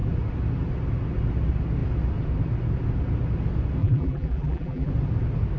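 Road and engine noise inside a car's cabin at highway speed: a steady low rumble.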